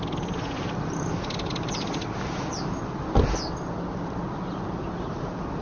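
Birds calling: a string of short, high, up-and-down chirps and fast, dry rattling runs of ticks near the start, over a steady low background rumble. A single thump sounds about three seconds in.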